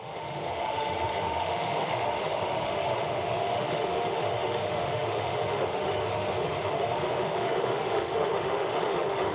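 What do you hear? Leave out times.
Yamaha FZ6 motorcycle's inline-four engine running steadily while riding, mixed with rushing wind and road noise.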